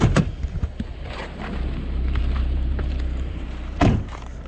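Car door opened with a couple of sharp clicks, a low steady rumble, then the door shut with a single heavy thump about three and a half seconds in.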